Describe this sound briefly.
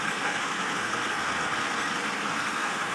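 Toyota BJ40 diesel engine (the B-series four-cylinder diesel swapped into an FJ40 Land Cruiser) idling steadily.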